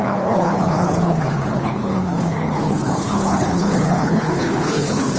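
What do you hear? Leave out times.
A pack of BriSCA F1 stock cars racing, their V8 engines running at high revs, the engine notes repeatedly sliding down in pitch as cars go by.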